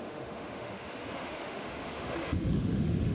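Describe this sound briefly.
Ocean surf washing steadily onto the beach.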